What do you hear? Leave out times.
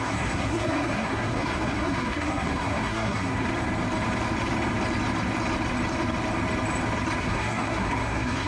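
Engine of the hydraulic pile-driving rig idling steadily, a constant low drone with a few steady high tones over it, while the steel H-pile stands still.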